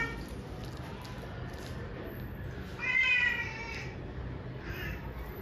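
Domestic cats meowing: one meow at the start, a louder, longer meow about three seconds in, and a faint short one just after.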